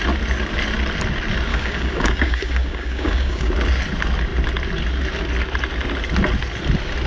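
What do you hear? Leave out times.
Mountain bike riding along a dirt singletrack, heard from a camera mounted on the bike: a steady low rumble of riding and wind on the microphone, with frequent sharp clicks and rattles from the bike over bumps.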